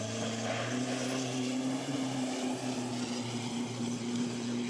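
Holden Colorado drag ute's engine running hard down the drag strip, heard as a steady drone, with a faint high whine rising about a second in.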